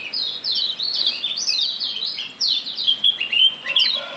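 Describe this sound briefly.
Kecial kuning (yellow white-eye, Zosterops) giving quick, sharp "ciak" chirps: short falling notes in a dense, continuous chatter.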